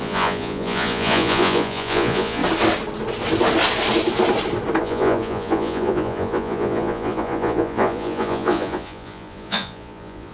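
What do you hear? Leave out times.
Samsung Eco Bubble front-loading washing machine in its wash phase, the drum turning a soaked teddy bear and cloths.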